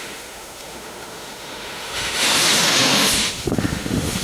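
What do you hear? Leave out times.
Snowboard edge scraping across packed snow in a series of carved turns, each turn a swelling hiss.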